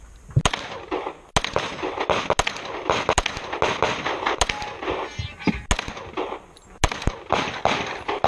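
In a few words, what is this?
pistol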